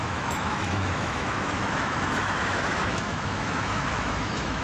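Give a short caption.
Road traffic noise.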